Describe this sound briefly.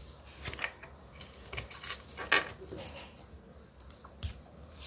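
Small plastic Lego bricks clicking and tapping as they are handled, pressed together and set down on a table.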